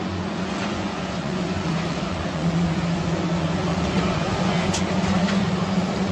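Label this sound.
stock car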